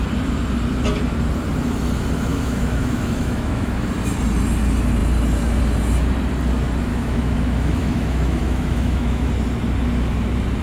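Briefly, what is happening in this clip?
1973 St. Louis-built R44 electric train of the Staten Island Railway pulling out and running away along the track: a steady rumble of wheels and motors.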